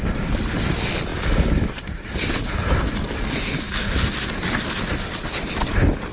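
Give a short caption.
Hardtail mountain bike rolling over rocky trail with wind rushing over the microphone: a steady rumble of tyres on rock, with sharp knocks as the bike hits rocks.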